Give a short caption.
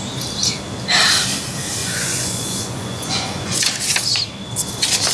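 Soft rustling and scattered sharp clicks of small objects being handled.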